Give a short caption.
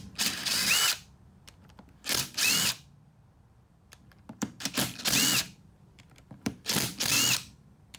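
A DeWalt cordless driver backing Torx screws out of a Chrysler 62TE transmission's solenoid pack.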